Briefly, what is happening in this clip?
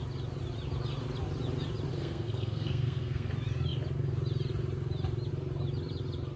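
A steady low engine drone with many short, high, falling bird chirps over it.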